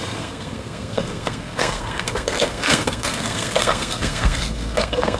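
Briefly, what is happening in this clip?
Trading-card packaging handled by hand: a cardboard box being opened and foil card packs crinkling, in scattered rustles and tearing sounds.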